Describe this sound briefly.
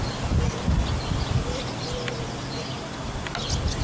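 Small birds chirping over gusts of wind buffeting the microphone.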